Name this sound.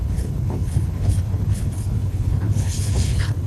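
pen on paper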